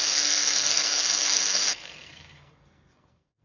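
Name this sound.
angle grinder and spray can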